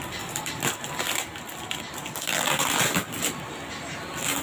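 Plastic parcel wrapping crinkling and rustling in irregular bursts as it is handled and cut open with scissors, loudest for about a second midway, with a few sharp clicks.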